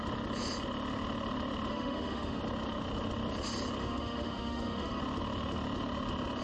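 KTM 300 two-stroke enduro dirt bike engine running at a low, steady speed, its note unchanging, as the bike rolls slowly downhill.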